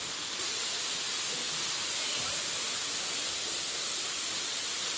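Waterfall pouring into its plunge pool: a steady, hissing rush of falling and churning water.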